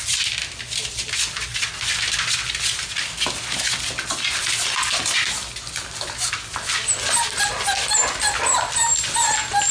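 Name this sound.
puppy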